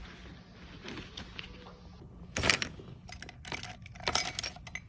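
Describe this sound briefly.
Canvas tote bag rustling.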